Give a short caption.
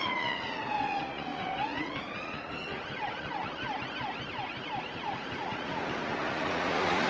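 UK police car siren.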